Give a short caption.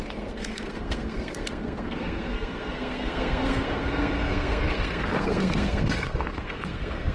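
Mountain bike being ridden: a steady low rumble of tyres and air on the bike-mounted microphone, with frequent short knocks and rattles from the bike over bumps.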